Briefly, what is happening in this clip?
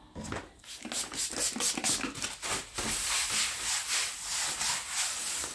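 Household handling sounds: rubbing, light knocks and clicks.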